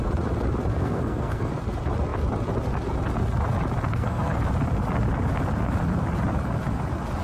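Wind rushing over the microphone on the deck of a moving lake ferry, over the steady low rumble of its engine.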